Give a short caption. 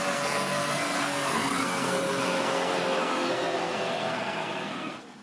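A car doing a burnout: the engine is held high in the revs while the spinning tyres squeal.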